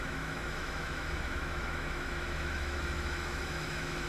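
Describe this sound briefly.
Laser cutting machine running as it trims a stamped sheet-metal trunk pan: a steady hum and hiss with one constant mid-pitched tone.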